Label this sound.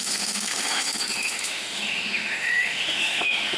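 funnel trap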